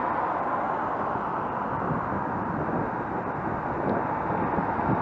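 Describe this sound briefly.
Road traffic.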